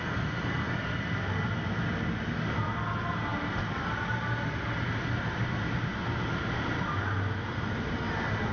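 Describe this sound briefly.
Steady mechanical rumble with a low hum from the inflatable wrecking-ball game's blower and drive machinery, running without pause.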